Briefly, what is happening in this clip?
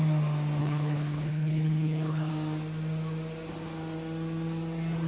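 Concrete mixer truck's chute vibrator buzzing with a loud, steady hum as the concrete slurry discharges down the chute.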